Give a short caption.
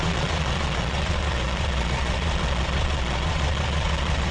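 RANS S-21 light aircraft's engine running steadily at low power, propeller turning, on the airframe's first engine run.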